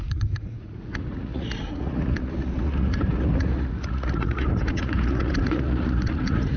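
Bicycle rattling and clicking over a bumpy trail, with a low rumble of wind on the microphone that grows louder in the first few seconds as the ride speeds up.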